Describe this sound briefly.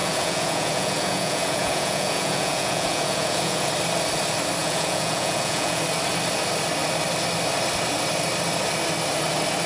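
CNC milling machine spindle running with a small end mill cutting thin aluminium plate: a steady whine with several tones over the rasp of the cut.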